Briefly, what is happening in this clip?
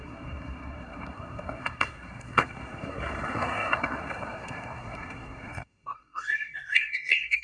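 A cockatiel whistling two short phrases of rising, stepped notes. Before it comes outdoor noise with two sharp knocks.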